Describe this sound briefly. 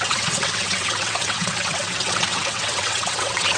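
Water swirling in a whirlpool and draining down a hole: a steady trickling, splashing wash of water, with a steady low hum underneath.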